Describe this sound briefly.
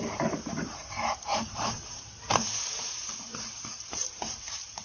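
Egg-and-cheese flatbread batter sizzling in a hot oiled nonstick frying pan.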